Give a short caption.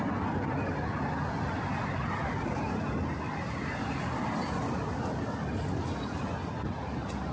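Steady traffic noise from a busy main road, cars, buses and lorries passing.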